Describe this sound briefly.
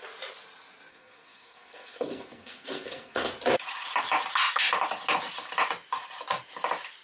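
A whole peeled vegetable knocking and scraping in a stainless steel mixing bowl as it is coated with oil and a red spice and rubbed by hand, with irregular clinks and clatter against the metal.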